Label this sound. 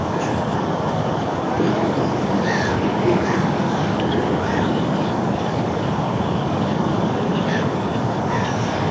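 red deer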